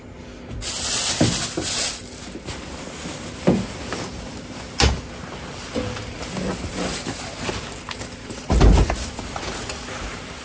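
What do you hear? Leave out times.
A person climbing into a capsule hotel pod: scattered knocks and thumps against the pod and its bedding.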